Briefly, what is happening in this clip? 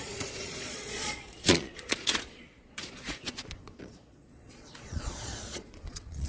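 Thin plastic protective film on a tractor's painted bodywork crinkling and rustling as it is peeled and handled by hand.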